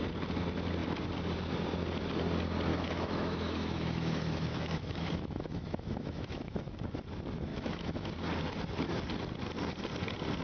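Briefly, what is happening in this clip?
Yamaha motorcycle engine running at cruising speed with a steady note, under a heavy rush of wind noise on the microphone while riding.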